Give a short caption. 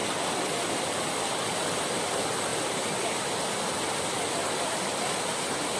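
Brown floodwater of a swollen river rushing steadily over a submerged concrete causeway and pouring off its edge.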